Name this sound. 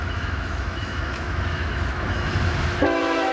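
train horn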